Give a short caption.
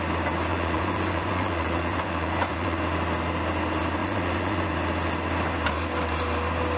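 Timberjack 1070 harvester at work: the diesel engine runs steadily under load, with a faint whine that comes and goes. Over it, wood cracks and splinters as the harvester head handles the stems, with an occasional sharp knock.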